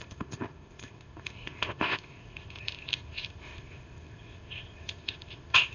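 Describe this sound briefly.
Kitchen scissors snipping and cracking through a raw spiny lobster's shell: a scatter of small clicks and crunches.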